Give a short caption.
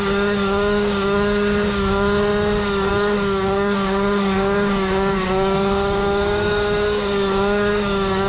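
Go-Ped scooter's small two-stroke engine with an expansion-chamber exhaust, held at steady revs while riding, its pitch wavering only slightly.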